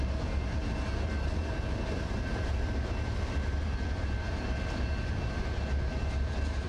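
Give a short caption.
Union Pacific diesel freight locomotives blowing the horn for a grade crossing.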